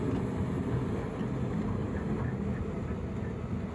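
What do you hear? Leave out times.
Sany SY335C excavator's diesel engine running steadily while the hydraulics work the boom and bucket, with the engine note swelling slightly under load now and then. A few light clanks are heard.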